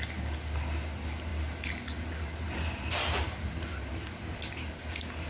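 Crisp roasted seaweed snack sheets crackling as they are bitten and chewed: a few small crunches and one louder rustle a little past the middle. A low steady hum runs underneath.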